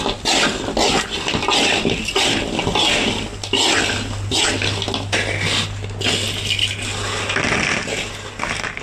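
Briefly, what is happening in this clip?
Metal spatula scraping and knocking against a wok in an irregular rapid run as pieces of fried snake meat are stir-fried and tossed.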